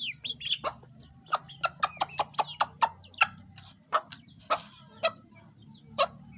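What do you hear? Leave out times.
Caged francolins giving soft, short clucking calls on and off.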